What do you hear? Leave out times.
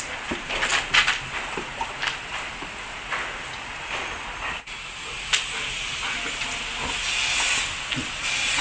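Water hissing from a garden-hose spray nozzle and spattering onto a Rottweiler's coat and the artificial grass, with scattered small splashes and taps.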